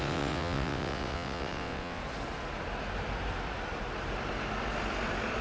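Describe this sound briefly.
Diesel buses pulling away and passing at a busy city bus stop over steady traffic noise.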